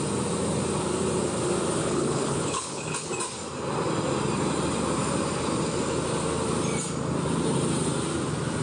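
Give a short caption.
Engines of heavy vehicles and motorcycles passing on a steep winding mountain road: diesel bus and truck engines with motorcycles among them.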